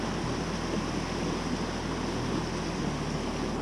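Steady rush of a fast-flowing stream running through rapids.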